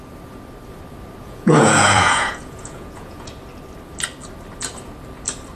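A man with hiccups lets out one long, loud voiced exhale, falling in pitch, about one and a half seconds in. It is followed by four faint short clicks from his mouth.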